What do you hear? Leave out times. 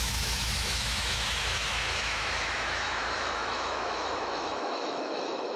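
A falling white-noise sweep in a hardstyle mix transition.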